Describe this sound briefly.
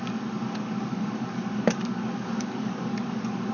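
A few scattered clicks of hard plastic parts on a Transformers Bumblebee action figure as its joints and panels are moved and folded by hand, over a faint steady room hum.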